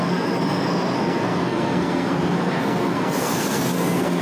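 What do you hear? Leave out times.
São Paulo Metro stainless-steel train running along the station platform and coming in to a halt.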